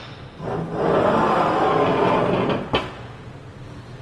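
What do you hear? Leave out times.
Workshop handling noises from stripping a small-block Chevy cylinder head: a series of sharp metallic clicks and knocks as valve-train parts are handled.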